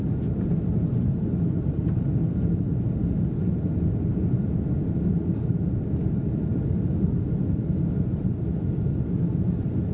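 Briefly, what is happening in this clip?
Steady cabin noise inside a Boeing 777-200 airliner in flight shortly after takeoff: a low, even roar of jet engines and airflow, with a faint steady whine above it.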